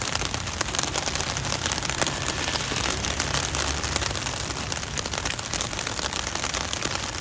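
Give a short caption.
Heavy rain falling steadily on pavement and puddles, a dense, even patter of drops.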